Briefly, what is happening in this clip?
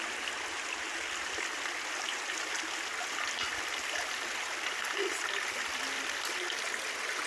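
Steady hiss of rainwater runoff flowing across a flooded street.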